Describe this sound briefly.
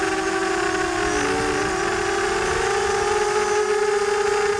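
FPV quadcopter's electric motors and propellers whining steadily, heard from the camera on board.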